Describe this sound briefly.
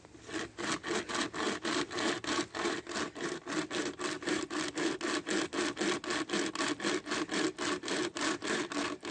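Pocket chainsaw, a toothed cutting chain with paracord handles, pulled back and forth through a log.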